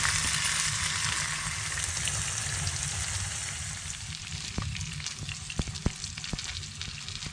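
Beef burgers with cheese and onions sizzling in a frying pan on top of a wood-burning stove; the sizzle eases a little after a couple of seconds. A few light knocks come in the second half.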